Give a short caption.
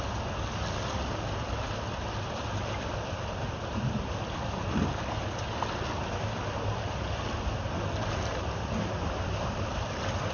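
Paddle steamer's wash churning and rushing past the hull in a steady flow, with a low rumble and wind buffeting the microphone.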